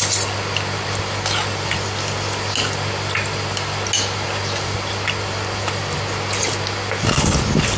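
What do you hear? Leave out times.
Metal spoon and fork clinking against a ceramic soup bowl while noodle soup is scooped and stirred: scattered sharp clicks over a steady low hum.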